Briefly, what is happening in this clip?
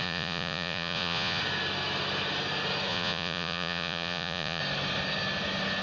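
John Deere 8360RT tracked tractor's six-cylinder diesel running steadily under heavy load as it pulls an eight-furrow plough through heavy soil, with a continuous mechanical whine and hiss from the tracks and drivetrain.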